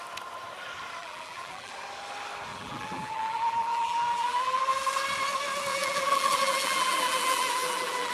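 Pro Boat Zelos 36 twin-motor brushless RC catamaran on a 6S LiPo running at speed: a high electric motor whine over a hiss, its pitch climbing slowly and its level growing to a peak about two-thirds of the way through, then easing off slightly.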